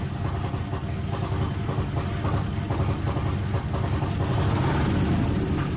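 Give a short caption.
1970 Ford F250's engine running with the throttle worked by hand at the carburetor.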